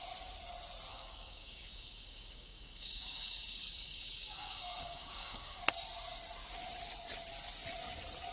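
Rainforest ambience: a high insect drone that gets louder about two and a half seconds in, over a faint steady hum. One sharp click comes about five and a half seconds in.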